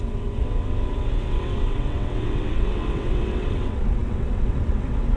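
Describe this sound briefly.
Pickup truck engine and road noise heard from inside the cab, with a heavy low rumble.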